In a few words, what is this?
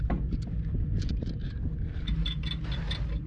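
impact wrench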